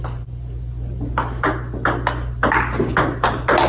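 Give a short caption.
Table tennis rally.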